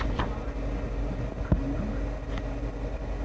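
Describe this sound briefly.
Handling noise from a camera and book being moved: scattered clicks and rustles over a steady low hum.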